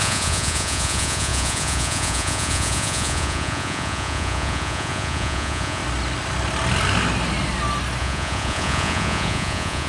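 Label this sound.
engine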